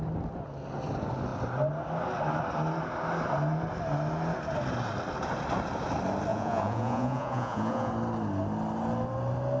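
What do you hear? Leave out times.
Rally-prepared Moskvich 412's four-cylinder engine revving hard, its pitch climbing and falling again and again as it shifts through the gears, in several passes cut together.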